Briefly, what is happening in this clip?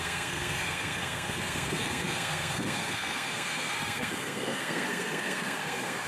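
Kubota DC-105X rice combine harvester running as it cuts rice: a steady, dense engine and threshing-machinery noise.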